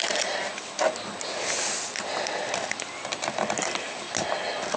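Brass Yale 50mm padlock being handled and single-pin picked: faint, irregular metal clicks and taps from the lock and the pick and tension wrench in the keyway. There is a quick flurry of clicks at the start and a sharper single click about four and a half seconds in.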